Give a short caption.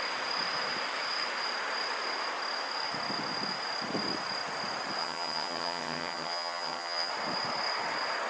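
Insects trilling in a steady, unbroken high tone over a soft background hiss.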